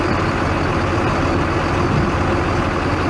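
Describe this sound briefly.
Caterpillar 3116 inline-six turbo diesel engine of a Chevrolet C6500 truck idling steadily.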